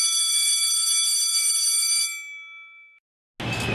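Electric school bell ringing steadily, then dying away about two and a half seconds in.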